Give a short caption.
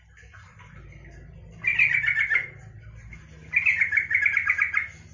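Yellow-vented bulbul singing: four short phrases of quick repeated notes.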